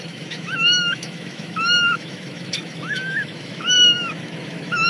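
A kitten mewing repeatedly: six short, high-pitched mews, about one a second.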